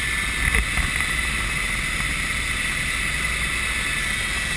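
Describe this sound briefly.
Helicopter in flight heard from inside the cabin: a steady low rumble of engine and rotor with a constant high whine on top.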